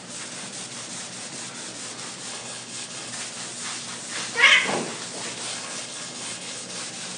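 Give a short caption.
Two cats play-fighting on a tile floor: scuffling.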